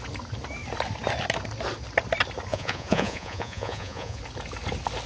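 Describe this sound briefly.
Several puppies lapping milk from a plastic feeder dish: a quick, irregular patter of wet licks, slurps and small clicks of tongues and muzzles against the plastic.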